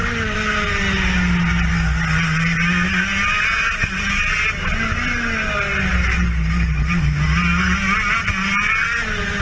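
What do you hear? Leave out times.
TM KZ10B two-stroke kart engine at racing speed.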